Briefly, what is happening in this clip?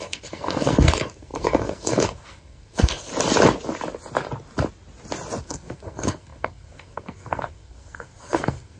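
Cat biting and clawing at a present wrapped in brown kraft paper, the paper crinkling and tearing in fits and starts.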